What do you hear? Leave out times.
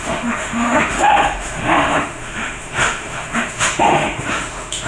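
Several dogs play-fighting, making short, irregular vocal sounds.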